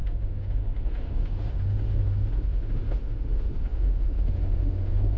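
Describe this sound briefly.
Steady low rumble of a 4x4 truck driving slowly along a rough, snowy trail, heard from inside the cab.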